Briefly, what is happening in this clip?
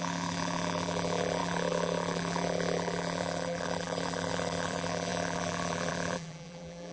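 Drag-racing motorcycle engine running at a steady fast idle.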